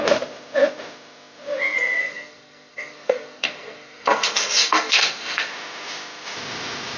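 A puppy whimpering in short high squeaks, then holding one thin whine about one and a half seconds in. Several sharp clanks follow from a stainless steel bowl the puppy is standing in.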